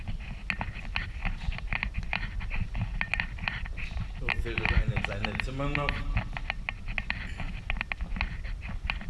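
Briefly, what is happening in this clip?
Footsteps on a laminate floor in an empty room.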